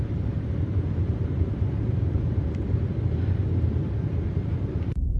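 Steady low rumbling drone on a film soundtrack. Near the end it cuts off suddenly and gives way to a deeper, duller rumble.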